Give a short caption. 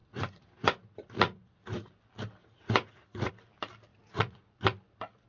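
Kitchen knife chopping green vegetable stalks on a cutting board.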